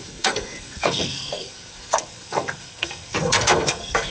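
Irregular clicks and knocks of a trotline being pulled hand over hand along the side of a small metal rowboat, the line and the boat's hull and fittings knocking and rubbing; the sharpest knock comes about half a second in, with a rougher scrape around three and a half seconds.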